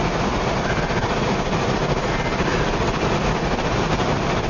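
Steady road and engine noise inside a moving car on a wet road.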